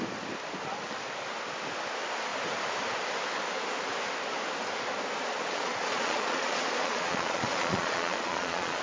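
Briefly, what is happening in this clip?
Breaking ocean surf and strong wind: a steady loud rush of noise.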